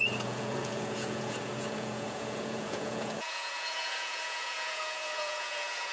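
Power drill running steadily as it bores a hole into a timber beam to rough out a mortise, with a sharp click just after the start. The motor stops abruptly about three seconds in.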